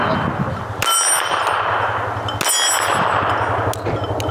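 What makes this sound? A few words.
pistol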